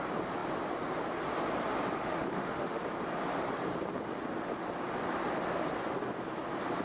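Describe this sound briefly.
Steady rushing noise on the open top deck of a car ferry under way: wind buffeting the microphone, mixed with the rush of water along the hull and a low, even hum from the ship.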